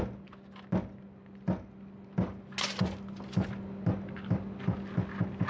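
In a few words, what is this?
sledgehammer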